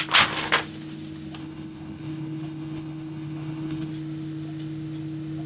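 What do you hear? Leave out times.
A sheet of paper is pulled off a poster.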